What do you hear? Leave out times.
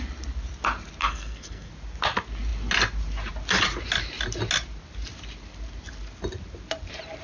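Irregular small metallic clicks and clinks from a bicycle rear hub being taken apart by hand, its axle, cone and loose ball bearings knocking against the hub shell.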